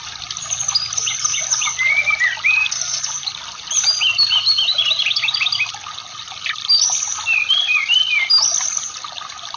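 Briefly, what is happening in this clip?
Brown-chested jungle flycatcher singing a busy, varied run of short high notes and quick slurred whistles over the steady trickle of a shallow stream.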